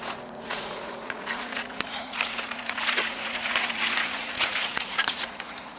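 Bare feet walking through dry, flattened reed stalks over mud, the dry stems crackling and crunching underfoot, busiest in the middle.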